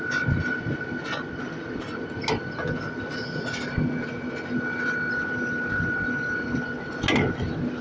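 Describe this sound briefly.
Panoramabahn ride train running.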